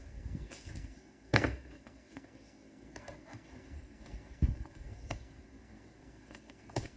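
A tablet, its cardboard box and folding cover being handled: scattered clicks and knocks, the loudest about one and a half seconds in, with low rumbling handling noise at the start.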